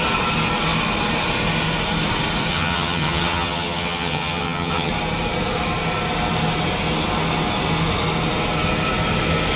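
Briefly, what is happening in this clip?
Horse-powered sawmill machinery running: a steady hiss with a low hum underneath and no distinct strokes.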